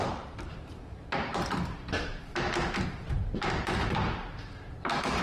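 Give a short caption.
Quarter-inch impact run in about a dozen short bursts, snugging the mounting bolts of the active grille shutter assembly one after another to check that none are loose.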